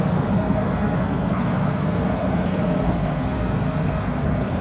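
Steady low engine rumble, heard from inside a car creeping along the enclosed steel car deck of a ferry.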